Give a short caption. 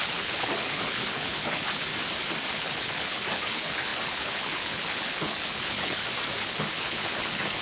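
Hail up to 2–3 cm across falling hard with rain in a strong hailstorm: a dense, steady hiss with many scattered sharp ticks of hailstones striking.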